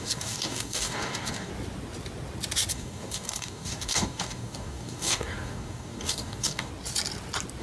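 Small pieces of kraft cardstock being handled, pressed and set down on a table: scattered soft taps and paper rustles, the loudest about four seconds in.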